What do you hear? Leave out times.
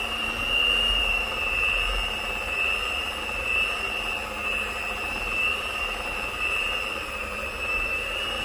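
Kenwood electric hand mixer running steadily on slow speed, kneading flour and water into chapati dough, with a steady high whine.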